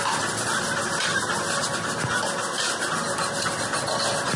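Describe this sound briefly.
Workshop machinery noise: a steady mechanical hum with a faint steady tone, broken by irregular sharp knocks.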